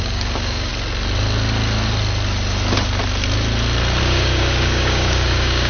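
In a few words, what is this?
ATV engine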